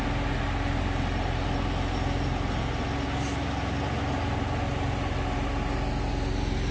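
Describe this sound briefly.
Diesel engines of road-paving machinery running steadily: an asphalt paver, with other heavy vehicles nearby.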